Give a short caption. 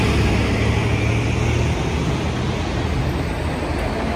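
City street traffic.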